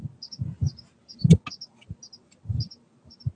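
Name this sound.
shovel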